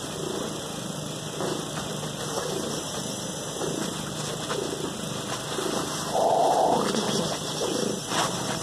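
Domestic cat purring faintly under a bedsheet, with a brief louder sound about six seconds in.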